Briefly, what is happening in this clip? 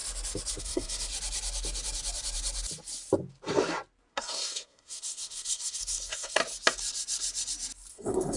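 Sandpaper rubbed by hand along a stripped wooden rifle stock in long, steady rasping passes, with pauses and a few light knocks between them.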